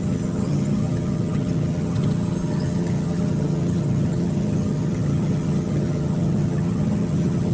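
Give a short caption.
A steady low motor hum made of several fixed tones, unchanging in pitch and level, with a few faint high ticks scattered over it.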